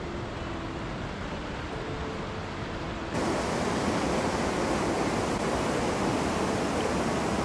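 Steady rushing of a fast, rocky river's white-water rapids. About three seconds in it jumps suddenly louder and brighter, then drops back shortly before the end.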